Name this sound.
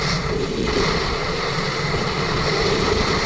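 wind noise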